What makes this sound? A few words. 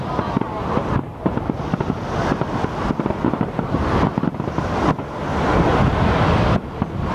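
fireworks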